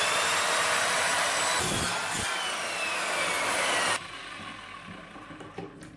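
Parkside PKS 1500 A2 crosscut mitre saw running and cutting through wood, with a loud steady noise and a whine that falls in pitch as the cut goes on. The noise cuts off sharply about three and a half seconds in, leaving a fainter sound that dies away.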